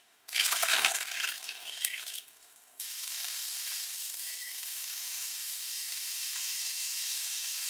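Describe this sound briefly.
A few short bursts of handling noise, rustling and clatter.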